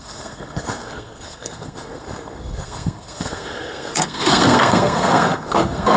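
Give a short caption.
Footsteps across grass with a few sharp knocks.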